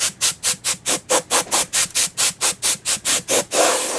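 Handheld dust blower squeezed over and over, puffing air in a quick, even rhythm of about four to five puffs a second, then one longer, steady hiss of air near the end.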